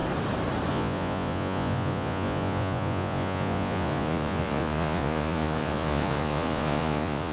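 Loud, steady rush of the Niagara River's water pouring over the crest of the falls.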